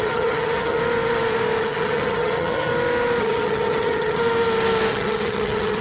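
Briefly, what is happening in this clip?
Tarot 250 quadcopter's brushless motors and propellers whining, heard from the camera on board, the pitch wavering as the throttle changes.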